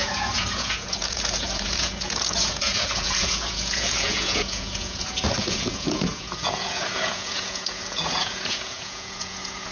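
Breaded bread pockets deep-frying in hot oil, a steady sizzle with crackling. A few louder knocks come about halfway through.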